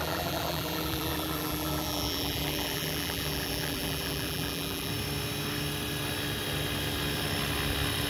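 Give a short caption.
Scale RC helicopter spooling up.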